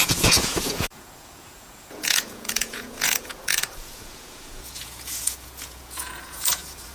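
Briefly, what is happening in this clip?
Workshop handling sounds: red steel tricycle frame parts clatter and rattle as they are fitted together.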